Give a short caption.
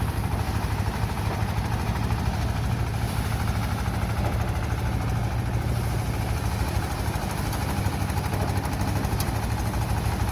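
Engine-driven paddy thresher running steadily under load as rice is fed through it: a loud, even, low machine hum of engine and threshing drum with no change in speed.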